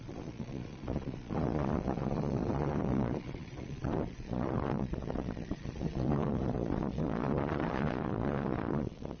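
Wind buffeting the microphone in uneven gusts, swelling and dropping throughout.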